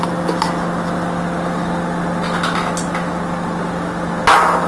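Objects being handled on a wooden workbench over a steady low hum: a few light clicks, then one loud, sharp knock near the end.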